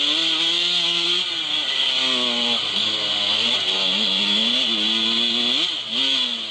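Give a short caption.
125cc two-stroke motocross bike engine revving hard from on board, its pitch climbing, holding and dropping again and again as the throttle opens and shuts through the corners and gear changes.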